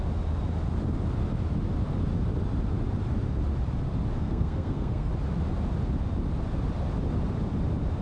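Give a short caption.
Car driving steadily at road speed: an even rumble of road and wind noise, heaviest in the low end, with no changes.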